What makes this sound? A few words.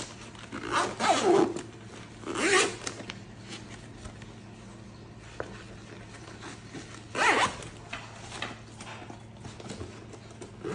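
zipper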